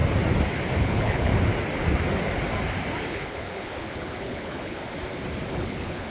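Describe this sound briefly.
Steady rush of falling water at the canal locks: an even, loud hiss.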